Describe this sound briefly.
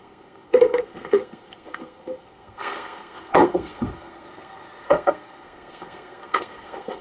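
Objects being handled and set down on a worktable: a string of irregular sharp knocks and clinks, about half a dozen clear hits.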